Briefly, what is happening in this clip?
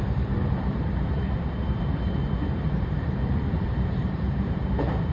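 Running noise inside a JR West 207 series 2000 subseries motor car fitted with a Toshiba IGBT VVVF inverter: a steady low rumble with a faint high steady whine.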